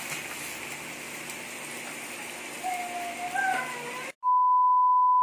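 Steady hiss of a tabletop electric samgyup grill and hot pot cooking, with broth simmering and meat sizzling, and faint voices near the end. About four and a half seconds in this cuts off abruptly to a steady, high-pitched beep lasting about a second and a half, the loudest sound.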